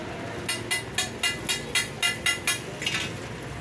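Steel cooking utensils clinking against metal at a flat griddle. There is one sharp strike at the start, then a quick run of about eight ringing metallic clinks, roughly four a second, over a steady background of street-stall noise.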